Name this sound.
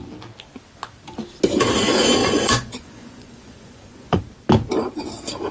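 cookware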